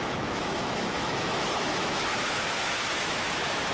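F/A-18 Super Hornet's twin jet engines running at high power on an aircraft carrier's catapult just before launch: a loud, steady rushing noise that holds an even level throughout.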